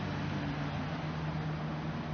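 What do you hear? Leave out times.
Honda 50 hp four-stroke outboard motor running with a steady low hum at low revs.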